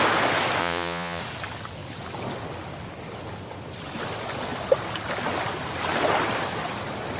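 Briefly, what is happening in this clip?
Ocean surf breaking on a beach: waves wash in and draw back.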